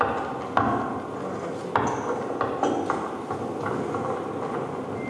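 Soundtrack of a projected video clip played over the hall speakers: a series of sharp, ringing knocks, about one every half second to second, with a steady horn-like tone starting just before the end.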